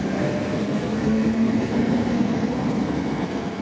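A DART electric commuter train running past a platform at speed: a steady rushing noise of wheels on rails, with a faint low hum partway through.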